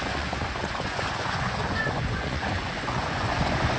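Helicopter flying low as it comes in to land, a steady rotor and engine noise with a low, uneven chop, mixed with wind buffeting the microphone.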